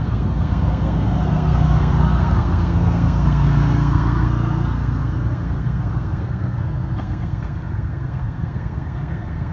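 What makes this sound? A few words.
vehicle engine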